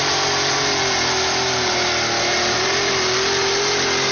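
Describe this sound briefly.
Hot-rod John Deere pulling tractor's engine running flat out under load as it drags the weight-transfer sled down the track.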